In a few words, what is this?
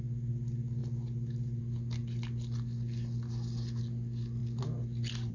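scissors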